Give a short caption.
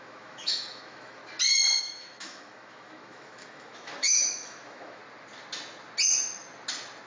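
Cockatiels calling.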